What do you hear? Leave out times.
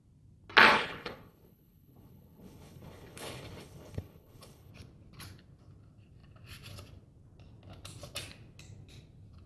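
Hands and a small tool working at the valve of a folded rubber inner tube on a wooden workbench: scattered scraping, rubbing and faint clicks.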